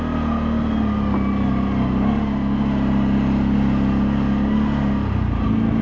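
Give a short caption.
CFMOTO CForce 800 V2 ATV's V-twin engine running under load, its note dropping and climbing back several times as the throttle is eased off and opened again.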